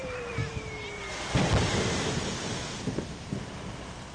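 A fireworks shell whistling with a falling pitch. About one and a half seconds in comes a single loud boom from its aerial burst, which rolls on for about a second.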